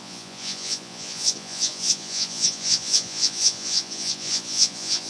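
Kitten's paw scratching and rubbing at a cabinet door over and over, a quick series of light scratchy strokes about three or four a second, starting about half a second in.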